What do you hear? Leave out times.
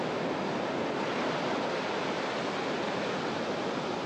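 Steady rush of sea surf breaking and washing on a beach, an even noise with no distinct events.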